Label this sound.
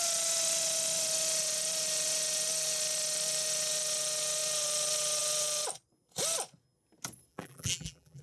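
power ratchet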